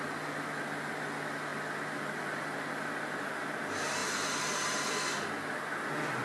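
Maho MH 700 C CNC milling machine running with a steady hum while its table traverses, with a burst of high hiss about four seconds in that lasts a second and a half.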